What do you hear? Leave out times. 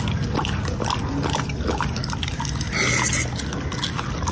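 Golden retriever chewing on a stick of purple sugarcane, with irregular crunches and cracks as its teeth bite into the cane.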